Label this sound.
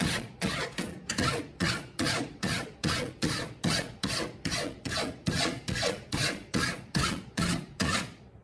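metal file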